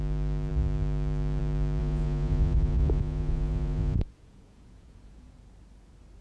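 Steady electrical hum with many even overtones and some low rumble underneath, cutting off with a click a little over three and a half seconds in; near silence after.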